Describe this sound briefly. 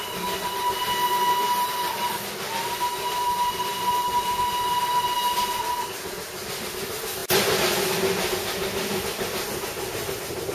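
Narrow-gauge Darjeeling Himalayan Railway steam locomotive on the move.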